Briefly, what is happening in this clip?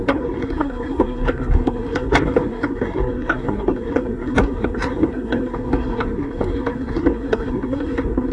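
Bicycle riding noise picked up through the camera's sealed waterproof case on the bike: near silence while stopped.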